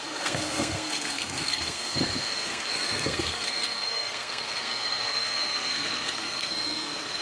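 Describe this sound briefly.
Bissell CleanView bagless upright vacuum running steadily, with a high motor whine. Frequent clicks and rattles come through as confetti, glitter and balloon scraps are sucked up off a shag rug.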